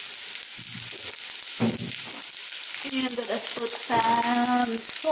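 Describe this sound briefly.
Garlic fried rice sizzling and crackling steadily in a nonstick frying pan.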